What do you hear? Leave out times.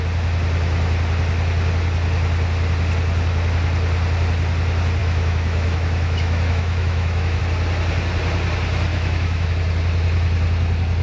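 1982 Corvette's carbureted 350 V8 idling steadily, with a deep, even low hum.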